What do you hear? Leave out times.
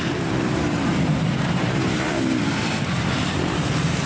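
Motocross bike engines running hard, revving up and down as a rider accelerates out of a corner and along the dirt track.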